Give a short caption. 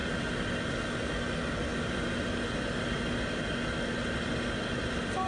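Steady motor noise.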